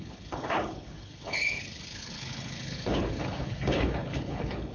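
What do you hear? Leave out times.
Rusty slide-bolt latch of a steel gate worked by hand: a run of metal knocks and scrapes as the bent rebar handle and bolt are moved.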